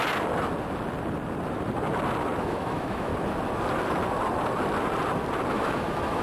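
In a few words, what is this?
wind noise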